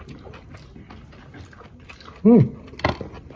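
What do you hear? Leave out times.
Close-miked chewing of cooked long beans: a quiet, irregular run of small wet mouth clicks and smacks.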